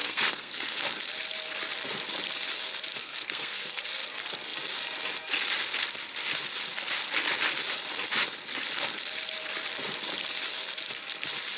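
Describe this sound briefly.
Hands tearing and crumpling gift wrapping paper off boxes: a continuous papery rustle broken by sharper rips.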